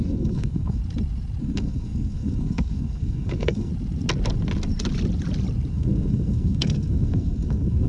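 Steady low wind rumble on the microphone, with scattered light clicks and taps from fishing tackle and a just-landed catfish being handled on a kayak.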